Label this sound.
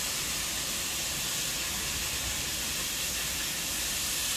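steam locomotive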